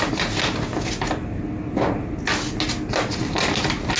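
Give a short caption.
Handling noise: irregular light clicks and rustling.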